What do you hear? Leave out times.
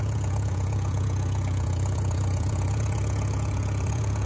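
Antique tractor's engine running steadily through its open vertical exhaust stack while the tractor is driven along.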